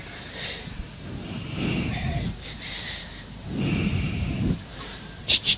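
Breathing into a public-address microphone during a mic check: soft breaths rise and fall about three times, then a few short, sharp hisses come near the end.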